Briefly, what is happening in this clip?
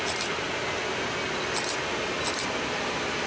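Siemens Vectron locomotive hauling a train of tank wagons, approaching slowly with a steady running noise and hum.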